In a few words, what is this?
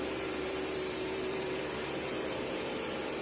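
olive mill machinery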